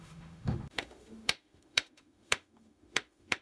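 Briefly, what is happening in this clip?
Kitchen knife chopping on a wooden cutting board, cutting konjac brown-rice cakes into large chunks.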